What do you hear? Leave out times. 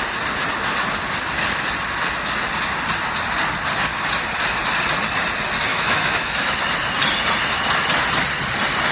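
New York City subway train of stainless-steel R160 cars running along an elevated steel viaduct.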